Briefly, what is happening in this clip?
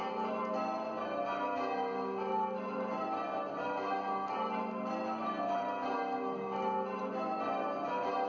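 Church tower bells being change-rung by ringers pulling the ropes: a steady, unbroken stream of overlapping bell strikes, each bell ringing on into the next.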